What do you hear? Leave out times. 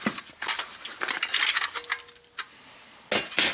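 A steel scrap part being worked apart with tools.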